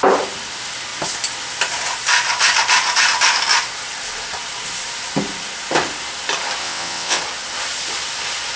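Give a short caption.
Ground beef, spinach and mushrooms sizzling in a nonstick frying pan, with a wooden spoon scraping and knocking against the pan as the mix is stirred.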